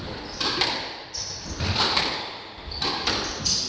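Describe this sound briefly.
Squash rally: the ball is struck by rackets and smacks off the court walls in repeated sharp hits, echoing in the enclosed court, with short high squeaks from players' shoes on the wooden floor.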